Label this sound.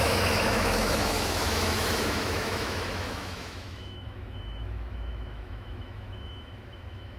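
truck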